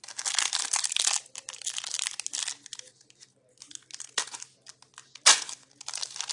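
Packs of hockey cards being opened by hand: wrappers crinkling and tearing in irregular bursts, with two sharp clicks about four and a half and five and a half seconds in.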